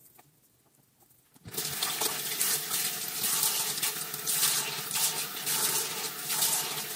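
A bathroom sink tap is turned on about one and a half seconds in, and water runs steadily into the basin with irregular splashing as hands scoop it up to wash the face.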